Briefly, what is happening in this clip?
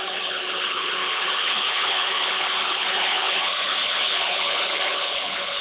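Electric angle grinder with an abrasive disc running.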